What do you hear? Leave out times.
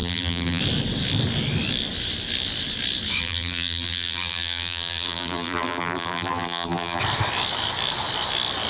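Frogs croaking in a steady, repeating chorus over a continuous bed of night rain on a tin roof.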